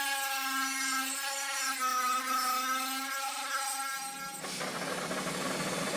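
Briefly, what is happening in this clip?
High-speed rotary tool with a sanding drum grinding a cast-metal part: a steady whine whose pitch sags when it is pressed harder.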